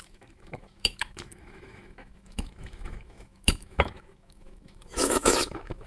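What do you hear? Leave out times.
Metal fork clinking and scraping on a ceramic plate while cutting and picking up pieces of a boiled dumpling, short sharp clicks at irregular intervals.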